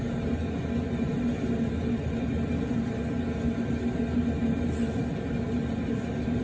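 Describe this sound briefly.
Steady low machine hum at a constant pitch over a low rumble, unchanging throughout.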